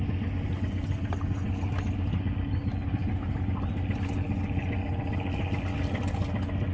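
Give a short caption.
A boat's 200 hp outboard motor running at a steady idle, a constant low hum under a wash of water and wind noise.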